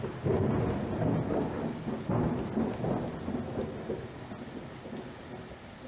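Thunderstorm: two loud thunderclaps, the first about half a second in and the second near the middle, each rumbling away over steady rain that slowly fades.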